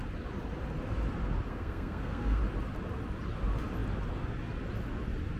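Outdoor urban ambience: a steady low rumble with no clear single source, swelling into three heavier low surges about a second apart.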